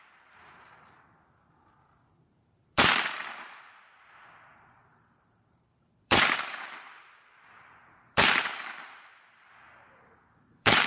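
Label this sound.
rifle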